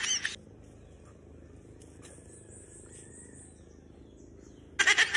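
Steady low outdoor rumble with a faint high buzz for a second or so in the middle. The loudest thing is a loud, bright burst of about a second that ends just after the start and recurs, looking the same, about five seconds in.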